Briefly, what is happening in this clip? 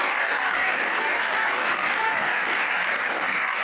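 A few sharp tennis-ball strikes during a rally.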